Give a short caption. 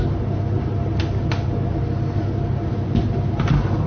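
Three pairs of light taps and clicks as pepper strips are laid by hand onto a parchment-lined baking tray, over a faint steady low hum.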